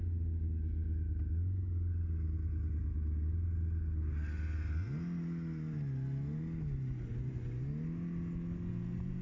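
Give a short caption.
Arctic Cat ZL 440 snowmobile's two-stroke engine running under way, fitted with a newly installed secondary clutch.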